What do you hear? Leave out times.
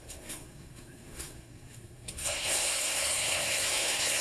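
Kamolee 10 mm brushless cordless drill, its standard factory-wound motor under load, drilling a 10 mm hole into a steel block.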